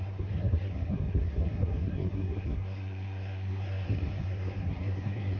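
Refrigerator compressor running on test, a steady hum with irregular rattling over it, as it pumps against a connected pressure gauge.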